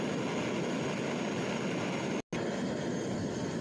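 Handheld cassette-gas torch burning steadily, its flame blowing against the side of a camping kettle to heat the water inside: an even, continuous hiss. The sound breaks off for an instant about two and a half seconds in and resumes unchanged.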